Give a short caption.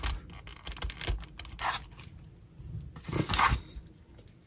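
Plastic accessory swords being slid into the holders on the back of an action figure: faint plastic clicks and scrapes, with a few short scraping strokes.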